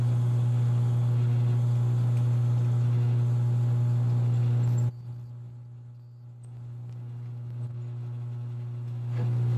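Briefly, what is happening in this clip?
Early-1950s Sheldon metal lathe running with a steady electric hum while a drill or reamer in the tailstock is fed through the bore of a gear.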